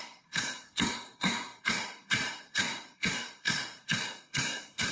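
Hammer driving a punch against the countershaft of a 1939 Ford transmission: twelve steady metal taps about two a second, each ringing briefly, knocking the shaft out so the cluster gear can drop down.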